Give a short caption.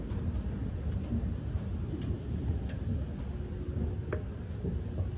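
Schindler escalator running: a steady low rumble from the moving steps and machinery, with scattered light clicks.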